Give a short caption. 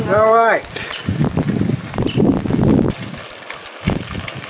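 Mountain bike clattering and rattling over loose rocks and stones on a rough singletrack, heard close to the bike.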